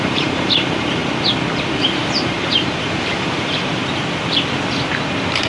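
Birds chirping: short high chirps, several a second at times, some sliding in pitch, over a steady low outdoor background noise.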